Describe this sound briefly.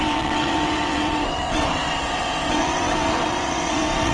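Twin battery-powered electric motors of a Hydro-Net remote-control pool skimmer boat whining steadily.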